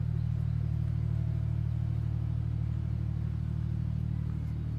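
An engine running steadily, a low even hum with a slight regular pulse.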